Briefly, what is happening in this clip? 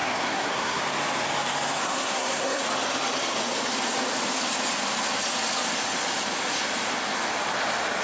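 Highway traffic passing close by, with cars, a road train and heavy trucks going by one after another.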